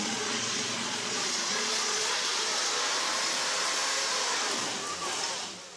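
Off-road Jeep's engine revving hard at high rpm under full throttle as it climbs a steep dirt hill. The engine note drops away about five and a half seconds in.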